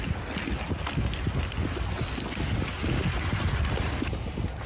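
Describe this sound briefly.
Footsteps and stroller wheels rolling on a paved path: a run of irregular soft knocks over a low rumble of wind on the microphone.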